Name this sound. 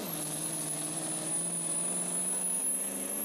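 diesel truck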